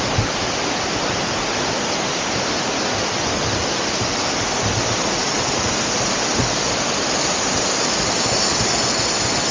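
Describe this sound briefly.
Steady rush of a shallow river running over rocks, with low wind buffeting on the microphone.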